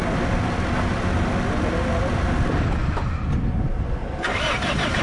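Car driving along a road: steady engine and road rumble, with a quick run of clicks or rattles near the end.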